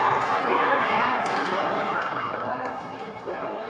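Several people talking at once in a large sports hall, with a few short sharp taps among the voices; the chatter fades toward the end.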